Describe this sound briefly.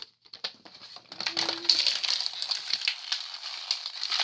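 Toy packaging being handled.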